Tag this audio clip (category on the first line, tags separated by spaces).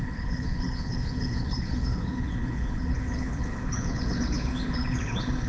Soundscapes > Nature
weather-data data-to-sound raspberry-pi sound-installation natural-soundscape field-recording alice-holt-forest